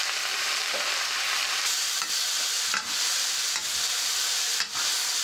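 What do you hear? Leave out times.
Vegetables sizzling steadily as they fry in a black iron wok over a wood fire, stirred and scraped with a long-handled metal ladle.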